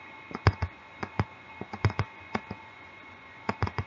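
Stylus clicking and tapping against a tablet's hard surface while writing by hand: irregular sharp clicks, often in quick pairs or little clusters, with a pause of about a second in the middle. Behind them runs a faint steady hum made of several held tones.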